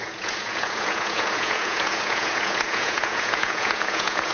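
Audience applauding: steady, dense clapping that swells up just after the start.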